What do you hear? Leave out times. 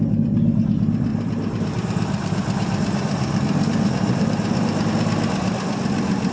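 A 1959 Ford F250's six-cylinder engine idling steadily, running again after sitting for three to four years.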